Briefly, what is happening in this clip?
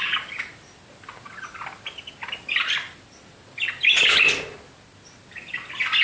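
Budgerigars chattering and chirping in short bouts with brief pauses.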